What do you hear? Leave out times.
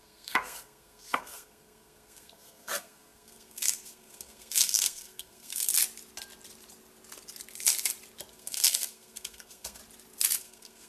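Kitchen knife chopping and slicing on a wooden cutting board: scattered sharp knocks of the blade against the board.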